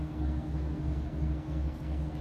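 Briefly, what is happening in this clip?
Passenger train running at speed, heard from inside the carriage.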